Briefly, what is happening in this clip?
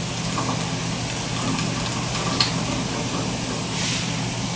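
Metal clinks and knocks from an aluminium support bar and small screws being handled on a Braillo magnet rack.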